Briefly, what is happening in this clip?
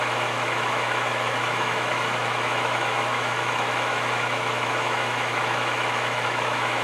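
Metal lathe running steadily with a low hum as a carbide-tipped tool takes a turning pass on a small scrap-metal part.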